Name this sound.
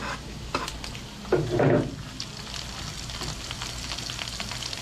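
frying food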